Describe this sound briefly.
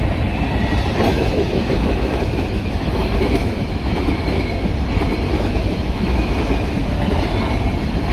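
Long freight train of boxcars and hopper cars rolling steadily past at close range: the unbroken rumble and clatter of steel wheels on the rails, with faint high squealing tones from the wheels.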